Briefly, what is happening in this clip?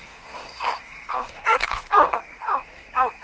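A chorus of Nile crocodile hatchlings chirping from inside their eggs in the buried nest.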